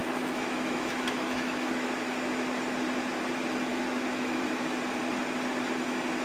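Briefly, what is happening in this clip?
Air fryer running: its fan gives a steady whir with a constant low hum.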